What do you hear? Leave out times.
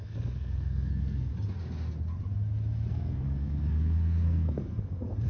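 Chevrolet Silverado pickup's engine revving in repeated bursts and dropping back between them as the truck creeps up the ramps onto a car trailer; the truck is broken but still drives a little.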